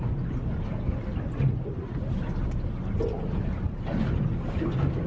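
Wind buffeting the microphone aboard a boat on open water: a steady, loud low rumble.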